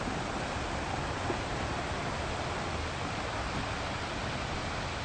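Steady rushing noise, like running water, with a low rumble underneath.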